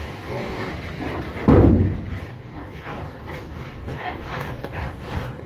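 A hinged cabinet door under a wooden counter banged shut once, loudly, about one and a half seconds in. Faint knocks and scuffs follow.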